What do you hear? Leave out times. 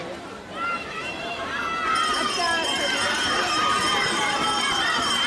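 Trackside spectators shouting and cheering skaters on, many voices overlapping.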